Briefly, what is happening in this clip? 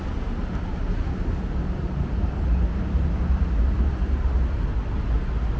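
Busy road traffic.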